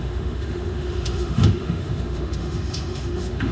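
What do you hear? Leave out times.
Steady low hum of a refrigerated drinks cooler's fan and compressor.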